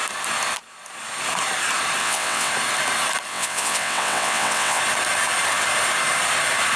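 Heat gun running, a steady rushing hiss of hot air blowing onto a liquid-powder-coated steel panel to cure the coat. It drops away suddenly about half a second in and swells back up, with a few faint ticks.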